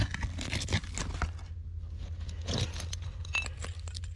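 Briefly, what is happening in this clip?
Digging by hand through soil and buried scrap metal: irregular scrapes with sharp clicks and knocks as the tool hits steel and other junk, over a steady low hum.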